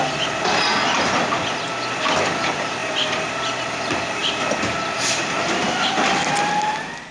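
Side-loading garbage truck (2021 Peterbilt 520 with a New Way Sidewinder body) working a cart: hydraulic whine over the diesel engine, with several bangs of the cart and trash dropping into the hopper, and a rising whine near the end.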